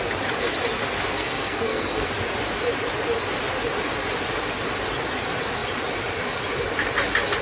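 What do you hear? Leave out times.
Steady rain falling, heard as an even hiss.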